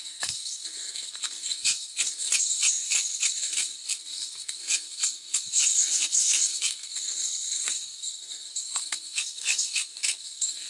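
Rubber-tapping knife shaving a thin strip of bark along the tapping cut of a rubber tree, a rapid, irregular series of small scraping clicks. Insects trill steadily in the background.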